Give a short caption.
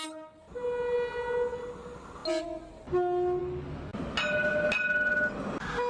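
Irish Rail train horns sounding a string of separate blasts, one after another.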